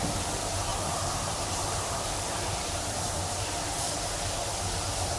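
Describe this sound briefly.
Shower running: a steady hiss of water spraying from a shower head.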